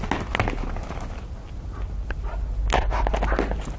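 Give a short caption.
A young pitbull's claws and paws tapping and scrabbling on a concrete floor during rough play with a cloth toy. Irregular clicks and scuffs.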